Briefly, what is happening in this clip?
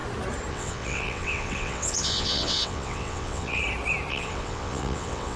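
Woodland songbirds.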